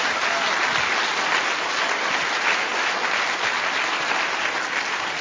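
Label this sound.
applause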